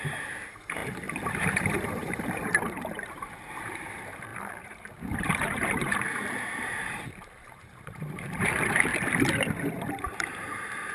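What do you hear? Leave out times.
Scuba diver breathing through a regulator, heard underwater: long gurgling rushes of exhaled bubbles in a slow cycle.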